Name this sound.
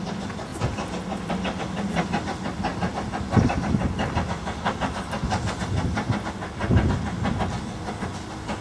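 steam locomotive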